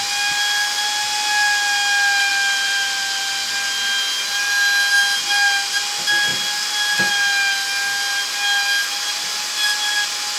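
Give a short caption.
Electric plunge router running at full speed with a steady high whine while cutting a hinge recess into the edge of a wooden door.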